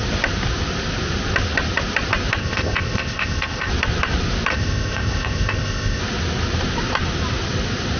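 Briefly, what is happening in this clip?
Knife chopping onion on a cutting board.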